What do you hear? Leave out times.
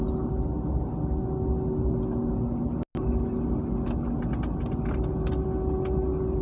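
Airbus A320-family airliner's jet engines running steadily while the plane taxis, heard from inside the cabin as an even rush with a constant droning hum.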